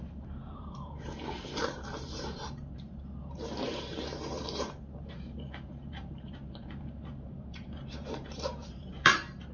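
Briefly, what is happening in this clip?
Someone eating chicken broth soup, slurping from a metal spoon and a stainless steel bowl, in several short bursts.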